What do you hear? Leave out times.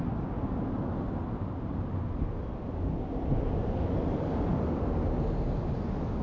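Steady noise of road traffic, swelling and easing as vehicles pass.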